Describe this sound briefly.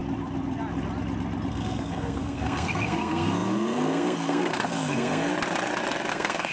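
A nitrous Mustang and a turbocharged LS-powered Malibu launching and accelerating hard. The engines rev up in repeated rising sweeps, each broken off at a gear shift.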